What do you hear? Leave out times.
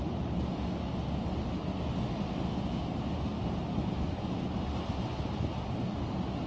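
Steady rushing noise on the deck of a moving car ferry: churning wake water over a low engine rumble, with wind on the microphone.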